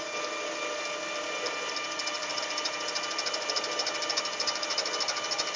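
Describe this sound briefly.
Metal lathe running with a 3/4-10 tap in the chuck, hobbing the teeth of a worm wheel that the tap drives around.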